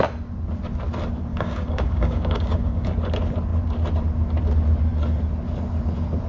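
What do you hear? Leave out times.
Irregular clicks, snaps and rattles of plastic push clips and a car's plastic fender liner being pried and worked loose by hand, mostly in the first two-thirds, over a steady low hum.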